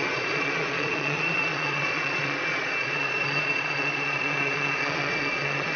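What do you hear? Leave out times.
Corded electric leaf blower blowing air through a hose into DIY air sled feet.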